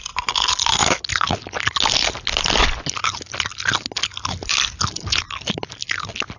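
Crunchy tortilla chips being chewed: irregular bursts of crisp crunching, the loudest about two and a half and four and a half seconds in.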